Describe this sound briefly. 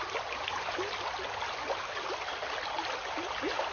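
Running water.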